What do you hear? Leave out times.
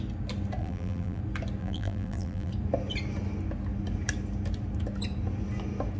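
Silicone spatula scraping thick ground paste out of a steel mixer-grinder jar into a steel bowl: scattered soft scrapes, clicks and small squeaks, over a steady low hum.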